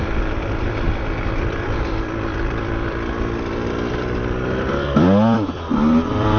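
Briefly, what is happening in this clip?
KTM 125 EXC two-stroke engine revving hard.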